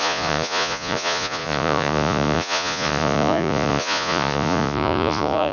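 Loose gravel pebbles clattering onto asphalt as they fall out from under a car's underbody, stones picked up when the car ran off into a gravel trap. The clicks come thick and irregular throughout.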